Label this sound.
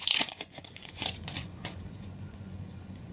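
booster pack wrapper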